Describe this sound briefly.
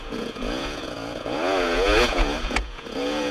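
Dirt bike engine revving up and down again and again as the bike is ridden over rough trail.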